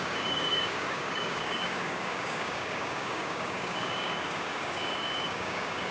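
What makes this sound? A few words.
reversing beeper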